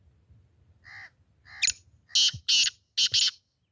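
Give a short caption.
Male black francolin calling: a faint note.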